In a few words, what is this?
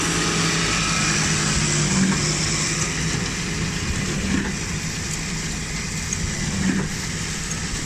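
baler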